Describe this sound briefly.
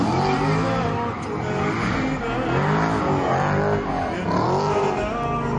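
Mercedes-AMG C63 drifting.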